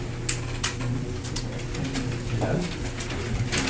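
Room tone: a steady low hum with a scattered run of small sharp clicks and faint low murmuring.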